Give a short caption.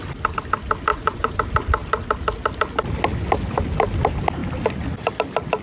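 Knife chopping gherkins into slices on a wooden cutting board.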